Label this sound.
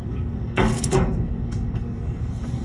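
hum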